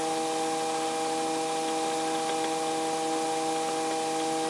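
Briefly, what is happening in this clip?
Helicopter in steady level cruise at about 80 knots, heard through the intercom.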